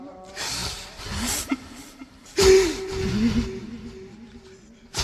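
A male Quran reciter drawing two loud breaths close to the microphone, about a second in and again near three seconds, followed by a short click near the end.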